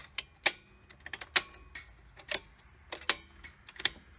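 Circuit breakers in a Stab-Lok breaker panel being snapped back on one by one, restoring power to the house. Sharp plastic clicks come about once a second, with fainter clicks between.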